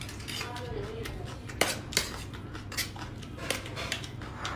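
Metal spoon clinking and scraping against a small metal pan of food, with several sharp clinks from about one and a half seconds in.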